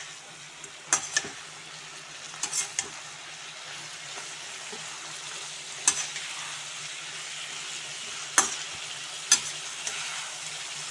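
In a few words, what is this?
stirring wok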